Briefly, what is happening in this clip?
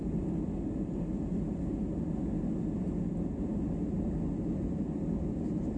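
Jet airliner cabin noise during the climb after takeoff: the engines at climb power and the rush of air along the fuselage, heard from a window seat as a deep, even rumble with a faint steady tone above it.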